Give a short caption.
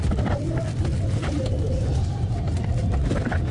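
Serrated bread knife sawing through a crusty loaf on a wooden cutting board: a run of crackling crunches as the crust breaks, over a steady low hum.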